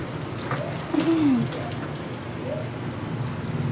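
Onions, garlic, chili and meat sizzling in oil in a wok over a gas burner: a steady frying hiss with scattered small pops. A brief low falling sound about a second in is the loudest moment.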